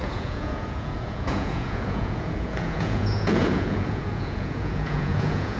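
Gloved punches landing during boxing sparring: two sharp thuds over a steady background noise, the louder one a little before three and a half seconds in.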